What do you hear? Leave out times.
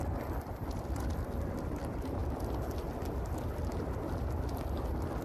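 Floatwheel ADV electric one-wheel board rolling over rough asphalt: a steady low rumble from the fat tyre.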